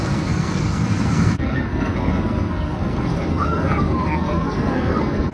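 Roller coaster trains running along their tracks with a steady rumbling noise, mixed with people's voices and a brief shout about three and a half seconds in; the sound changes abruptly about a second in and again near the end as one coaster gives way to another.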